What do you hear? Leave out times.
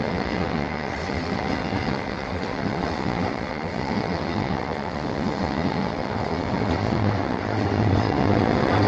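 Intercity 125 High Speed Train with Class 43 diesel power cars running past at speed.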